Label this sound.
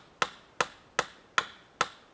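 tool striking wood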